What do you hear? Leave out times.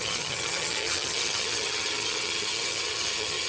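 Small electric spice grinder running steadily under hand pressure, grinding chopped garlic into a paste.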